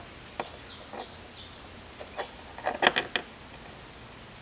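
Light, scattered clicks and taps of a bare die-cast metal toy car body being handled and turned in the fingers against a work surface, with a quick cluster of sharper clicks a little under three seconds in.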